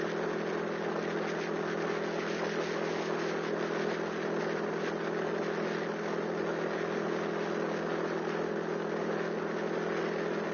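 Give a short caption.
Yamaha XTZ125's single-cylinder four-stroke engine running at a steady cruising speed, with a steady rush of wind and road noise over it.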